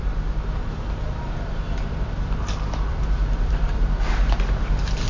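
Box of a new GS Yuasa motorcycle battery being opened by hand: scattered rustles and clicks of packaging from about two and a half seconds in, over a steady low hum.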